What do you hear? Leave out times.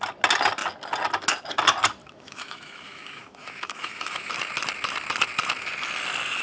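Plastic clicks and rattles from a Taiwan High Speed Rail 700T pull-back toy train being handled and its cars pulled apart.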